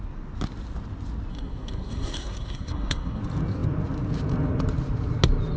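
Handling noise from the straps of a faux-leather seat cover being fished through a truck's rear seat and pulled tight: rubbing and rustling, with two sharp clicks, one near the start and one near the end, over a steady low rumble.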